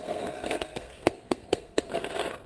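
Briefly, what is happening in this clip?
Paintball marker firing in long, rapid strings of shots, about four strings with short pauses between them.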